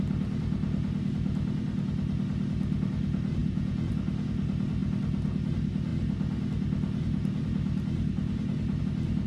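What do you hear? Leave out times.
A machine running steadily: a low, unchanging rumble with a constant hum.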